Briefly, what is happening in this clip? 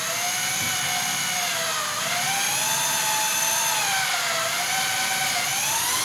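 A few short scraping sounds.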